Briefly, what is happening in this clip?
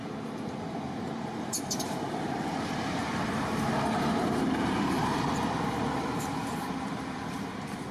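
A motor vehicle passing by.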